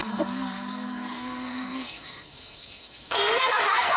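A short burst of TV-static noise that cuts off abruptly, then a low steady hum with faint hiss lasting under two seconds and a quieter pause. An anime girl's voice starts near the end.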